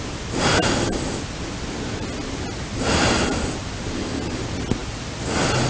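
A person breathing slowly and softly: three long hissing breaths about two and a half seconds apart, held in a steady rhythm during a yoga stretch.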